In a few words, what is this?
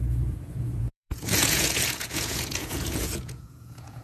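flour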